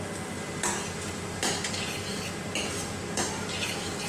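A steel spoon stirs onion-garlic paste frying in ghee in a steel kadhai: a steady sizzle with four sharp clinks of the spoon against the pan, about one a second.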